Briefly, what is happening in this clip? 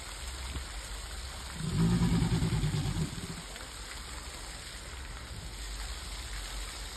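American alligator bellowing.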